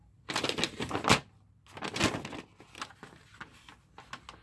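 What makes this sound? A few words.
paper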